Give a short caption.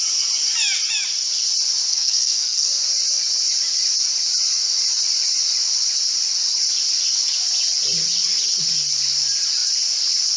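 A steady, high-pitched insect drone runs throughout.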